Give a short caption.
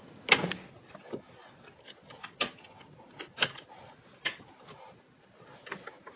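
Sharp clicks and taps of hand work on a transmission cooler line fitting at a radiator tank, as its black plastic cover is pried back.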